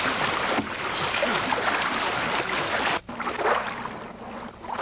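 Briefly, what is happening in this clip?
Water splashing and rushing around a paddled canoe, with wind noise.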